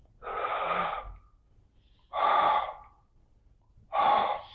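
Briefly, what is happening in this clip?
A woman breathing loudly with a mouthful of bubble gum.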